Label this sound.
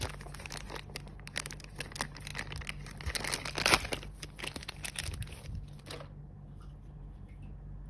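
plastic wrapper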